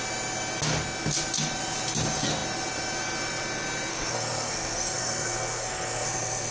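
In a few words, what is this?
lathe chuck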